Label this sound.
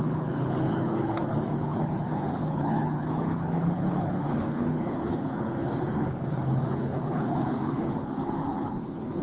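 stock car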